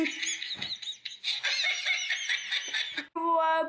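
A child's high-pitched giggling, quick repeated rising-and-falling laugh notes lasting about three seconds.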